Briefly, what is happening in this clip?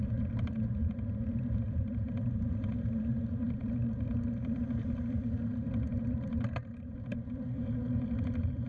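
Wind buffeting the microphone of a handlebar-mounted camera on a moving bicycle.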